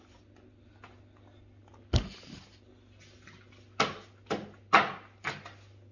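A single sharp knock about one and a half seconds in, then four quick knocks over about a second and a half, each dying away fast: things being handled and set down on a kitchen counter.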